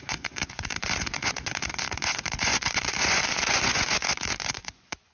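Phantom Fireworks Funky Monkey ground fountain spraying sparks with a dense crackle and hiss. It stops about four and a half seconds in, followed by two last pops.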